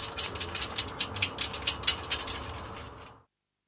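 Light metallic clicking and rattling from aluminium greenhouse staging parts being fitted and bolted together by hand, a quick uneven run of about six clicks a second that stops about three seconds in.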